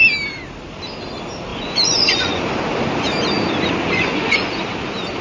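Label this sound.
surf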